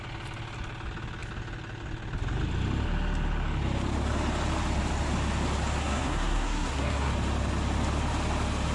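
John Deere tractor's diesel engine running, quieter at first, then growing louder about two and a half seconds in and holding steady as it works against the mud.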